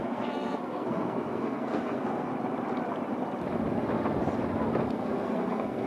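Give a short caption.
Indistinct shouting and calling from many voices at once, over steady wind buffeting the microphone and the wash of water.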